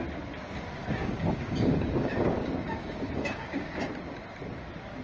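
Class 31 diesel locomotive 31285 passing slowly, its English Electric V12 engine running, with a few short knocks in the middle. The sound fades toward the end as it moves away.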